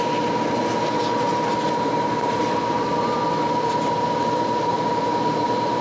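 Steady background machine noise: a constant hum and hiss with a thin, high, unwavering whine.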